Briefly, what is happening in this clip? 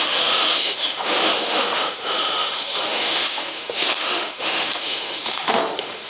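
Footsteps scuffing and crunching over a gritty, debris-strewn floor at an irregular walking pace, each step a short scratchy burst over a steady hiss.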